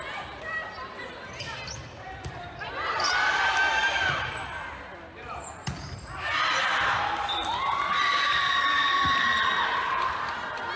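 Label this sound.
crowd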